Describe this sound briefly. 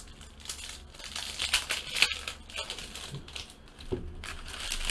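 Foil trading-card pack wrappers being torn open and crinkled by hand, in repeated bursts of crinkling with pauses between, and a few soft thumps.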